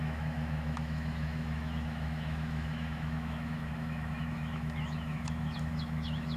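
A steady low mechanical hum, like an engine or generator running, with a single sharp click about a second in. Near the end a bird sings a quick series of high, downward-sliding chirps.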